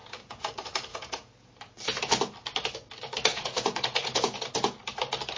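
Rapid typing on a computer keyboard, a quick run of keystrokes with a short pause about one and a half seconds in before it resumes.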